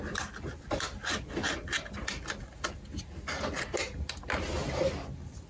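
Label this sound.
filter wheel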